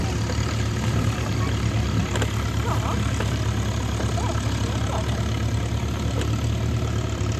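A vehicle engine idling steadily, a continuous low hum.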